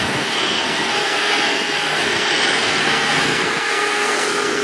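Nissan 5 hp outboard motor running steadily in gear, pushing the boat forward.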